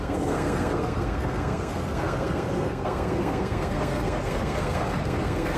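Wheeling & Lake Erie freight train rolling past, a steady rumble of steel wheels on rail.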